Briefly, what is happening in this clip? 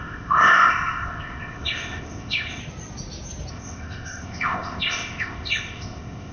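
Dawn chorus of forest birds: many short high chirps and whistles.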